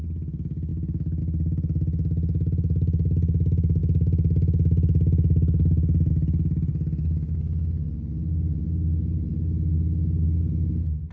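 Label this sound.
scooter engine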